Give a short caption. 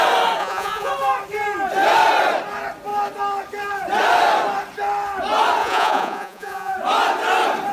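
A large crowd shouting slogans in call and response.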